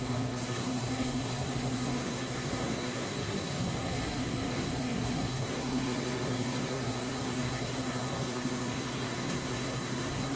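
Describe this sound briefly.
Mazak VTC-20B vertical traveling-column machining center powered up, giving a steady low hum with a hiss over it while its column is jogged by the handwheel.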